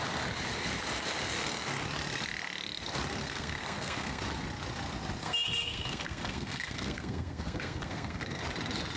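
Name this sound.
vehicle horn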